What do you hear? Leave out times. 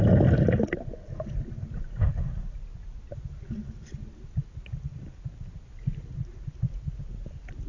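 Muffled water noise picked up by a camera's microphone held underwater while snorkeling.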